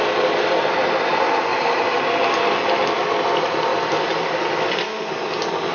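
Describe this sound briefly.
Handheld stainless-steel immersion blender running steadily as it purees thick, cooked-down blueberry and apple barbecue sauce in a slow cooker crock. The motor whine holds a steady pitch.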